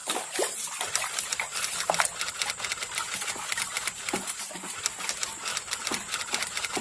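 A glass bowl washed by hand in a plastic basin of water: water sloshing and plopping, with quick, irregular clicks and knocks of the glass against the basin. A steady high hiss runs underneath.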